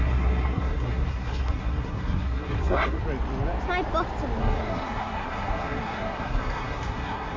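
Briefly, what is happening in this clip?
Motor traffic on the road beside the cycle path, cars and vans passing, over a steady low rumble of wind on the microphone of a moving bicycle, with a few short snatches of talk.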